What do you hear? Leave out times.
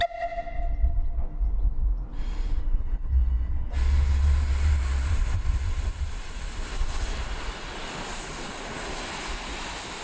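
1895 narrow-gauge steam locomotive starting its train: a short high whistle and a brief toot.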